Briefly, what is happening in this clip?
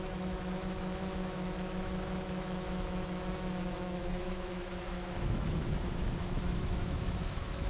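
DJI Phantom quadcopter's motors and propellers whining steadily, recorded by the GoPro mounted on the drone itself.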